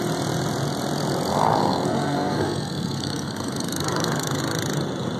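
Engines of a group of small motorcycles running together on the move, heard from a bike riding among them, with a brief louder note about one and a half seconds in.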